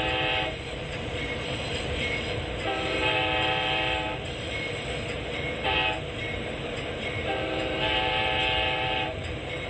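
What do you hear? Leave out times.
Amtrak locomotive air horn sounding two long blasts, one short and one long, the standard warning signal for a grade crossing, over the steady rumble of the moving train.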